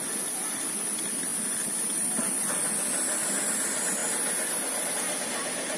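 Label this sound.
ambience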